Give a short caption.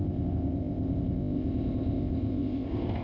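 Citroën 2CV's air-cooled flat-twin engine running hard at race pace, heard from inside the cabin. Its pitch holds high and steady.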